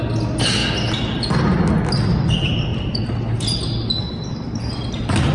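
Volleyball rally in a sports hall: sharp smacks of hands hitting the ball, with short high sneaker squeaks on the hall floor between them. A loud hit comes about one and a half seconds in, and a louder thud near the end.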